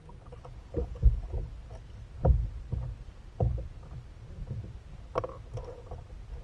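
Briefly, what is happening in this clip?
Kayak at sea: irregular knocks and thumps of gear against the plastic hull over a steady low rumble of water and wind.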